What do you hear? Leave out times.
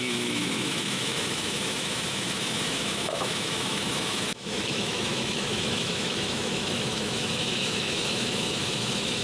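Salmon fillet sizzling steadily in oil in a non-stick frying pan, with a spatula scraping and turning it in the pan.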